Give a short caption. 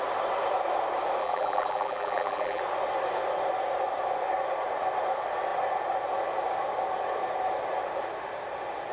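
A train running loudly along the rails at a level crossing, with a steady rumble and rattle that carries on throughout.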